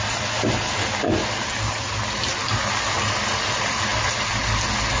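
Cabbage pakoda batter deep-frying in a kadai of hot oil: a steady bubbling sizzle, with two short taps about a second in.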